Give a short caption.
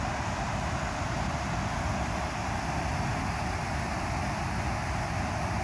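Nugget Falls, a large waterfall, pouring down a rock face: a steady, unbroken rush of falling water.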